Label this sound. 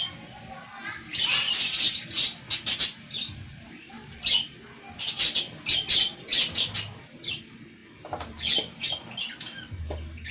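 budgerigar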